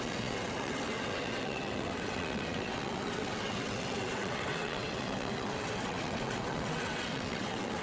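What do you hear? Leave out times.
Freight train's empty double-stack intermodal well cars rolling past, with steady wheel rumble and clatter over the rail and a faint high wheel squeal.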